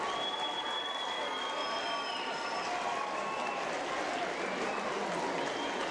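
A large audience applauding steadily, with a few voices calling out over the clapping.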